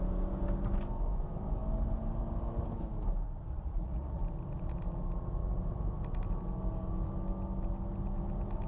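Car engine pulling hard under full acceleration, heard from inside the car. Its pitch climbs steadily, dips briefly about three seconds in, then climbs again.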